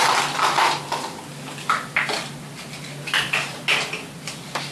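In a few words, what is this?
draw balls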